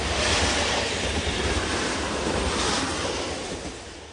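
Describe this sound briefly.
Train running on the rails, heard from inside the carriage: a steady rush of noise over a low rumble.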